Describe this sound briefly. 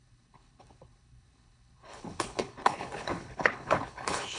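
Action-figure packaging being opened: a few faint ticks.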